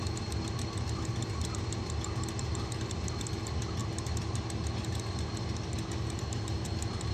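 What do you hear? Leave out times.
KiwiRail DX class diesel-electric locomotive running at idle, with a steady low drone and a thin high whine on top, as it turns on a railway turntable.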